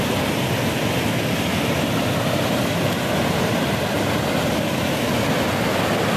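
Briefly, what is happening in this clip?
Small waterfall pouring over a low rock ledge into a pool: a steady rush of churning water.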